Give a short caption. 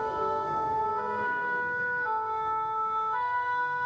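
Paris Fire Brigade rescue truck's two-tone siren, alternating steadily between a high and a low note.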